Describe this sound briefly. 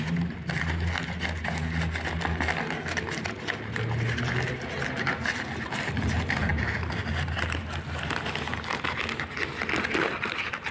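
Thin plastic seedling bags and cups crinkling and rustling under the hands, with many small irregular clicks and taps, while lettuce seedlings are transplanted into soil.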